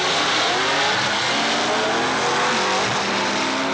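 Two drag-racing cars accelerating hard off the line side by side, their engines rising steadily in pitch, with a brief drop in pitch about three seconds in before they climb again.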